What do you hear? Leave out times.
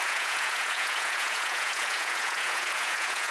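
Audience applauding steadily, a dense even clapping of many hands.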